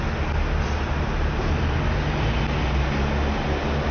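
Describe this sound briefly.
Steady low rumble of a large vehicle engine running nearby.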